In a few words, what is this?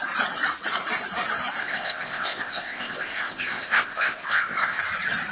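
duck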